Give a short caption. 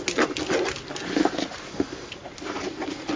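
Rustling and small clicks of a leather boot being pulled on and laced by hand, mixed with short low grunt-like sounds.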